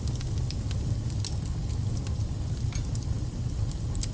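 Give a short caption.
Wood logs burning in a fireplace: a steady low rumble of the flames, with frequent sharp crackles and spits from the burning wood.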